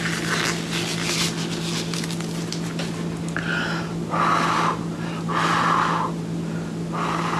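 A person blowing short puffs of breath onto wet acrylic paint on a canvas, three breathy blows of about half a second each in the second half, over a steady low hum; faint rustling comes before them.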